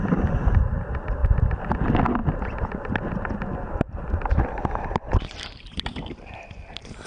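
Underwater water noise as a diver swims along the floor of an ice-covered pool: a low rumbling churn of water and bubbling with scattered sharp clicks, growing quieter over the second half.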